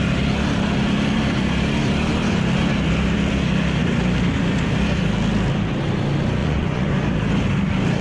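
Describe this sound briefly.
Engine of a small open-top mini car running steadily as it drives along.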